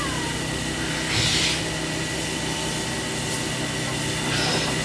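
DR class 52.80 steam locomotive 52 8131-6 turning on a roundhouse turntable. There is a steady mechanical hum, with a short hiss of steam and a low thump about one and a half seconds in and another brief hiss near the end.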